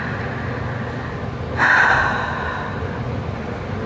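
A woman takes one heavy breath, sudden about two seconds in and trailing off over about a second, over a faint steady room hum.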